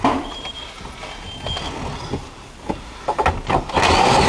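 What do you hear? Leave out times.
Knocks, clatter and scraping of plastic dash parts and tools inside a Ford F-150's dashboard during a heater core replacement.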